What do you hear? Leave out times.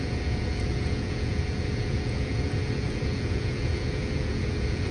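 Boeing 787-9 jet engines and airflow heard from inside the passenger cabin: a steady low rumble with faint constant whines above it.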